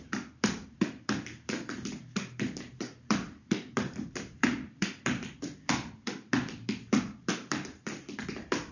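Zapateo footwork: hard-soled shoes striking a wooden floor in a quick, uneven rhythm of heel and toe taps, about four strikes a second, as a variant of a basic pasada is danced. The taps stop just before the end.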